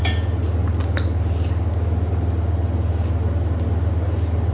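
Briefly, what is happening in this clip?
Someone eating by hand from a metal plate: scattered small clicks and smacks of chewing and of fingers scraping food together on the plate, over a steady low hum.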